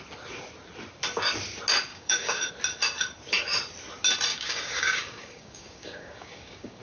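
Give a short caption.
A spoon clinking and scraping against a bowl in short, irregular runs of clinks while someone eats from it.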